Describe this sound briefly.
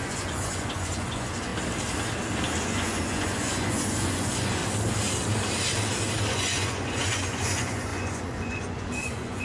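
A freight train rolling by, its steel wheels grinding and squealing against the rails.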